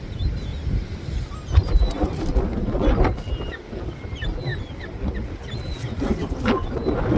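Gusty wind buffeting the phone's microphone in an uneven low rumble, with a few short, high bird chirps scattered through.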